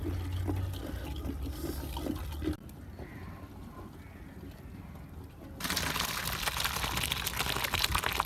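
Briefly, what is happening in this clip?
Water poured in a stream onto chopped greens in a steel colander.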